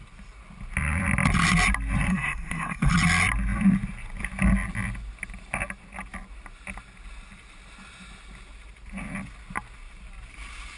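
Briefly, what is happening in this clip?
Wind buffeting the microphone of a camera carried by a downhill skier, with the hiss and scrape of skis on packed snow.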